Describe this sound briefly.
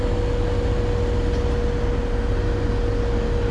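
Heavy diesel engines of a CAT AP655F asphalt paver and a dump truck running steadily while the truck tips its load into the paver.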